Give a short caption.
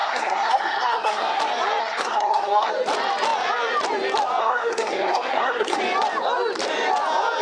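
Matam.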